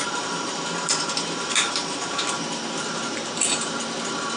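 Litton glass autolathe running at the end of a cycle: a steady mechanical hum with a few short sharp clicks from its mechanism, the loudest just before the end.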